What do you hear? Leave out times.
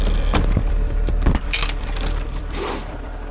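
Steel chain rattling and clinking against its hook and the log stanchion as it is handled.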